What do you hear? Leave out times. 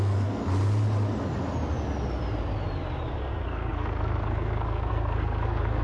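DAF XF truck's diesel engine running at idle.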